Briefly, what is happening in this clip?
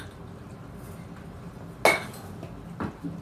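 A youth baseball bat hitting a ball off a batting tee.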